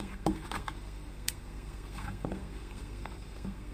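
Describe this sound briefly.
Red silicone spatula scraping and tapping against a stone mortar as chutney is scraped out: scattered soft scrapes and clicks with a few sharper knocks.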